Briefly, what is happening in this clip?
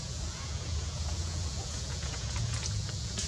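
Outdoor ambience: a steady high hiss over a low rumble.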